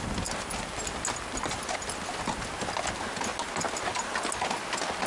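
Horse hooves clopping on the ground at a walk, a few uneven clops each second.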